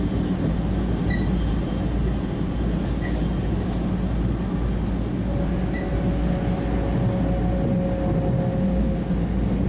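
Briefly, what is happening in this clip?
Long Island Rail Road commuter train at speed, a loud steady rumble of wheels on rail heard inside the passenger car.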